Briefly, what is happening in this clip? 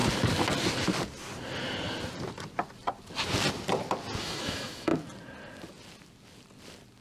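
Hand-work on car parts: a scatter of small clicks, taps and rustles as a part is fitted and fastened with a screw.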